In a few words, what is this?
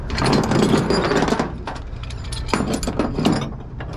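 chain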